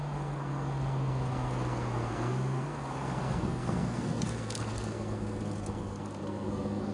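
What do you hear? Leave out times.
Pagani Huayra BC's twin-turbo V12 running at low revs as the car drives along.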